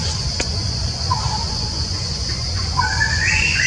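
Steady high drone of forest insects, over a low background rumble. A few short, high calls are heard about a second in, and a run of stepped, rising calls comes about three seconds in.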